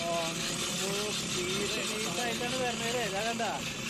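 A person's voice talking over a steady background hiss.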